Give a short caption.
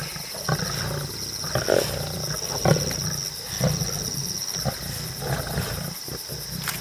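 Lions growling over a carcass as they feed, with sharp cracks of tearing and crunching.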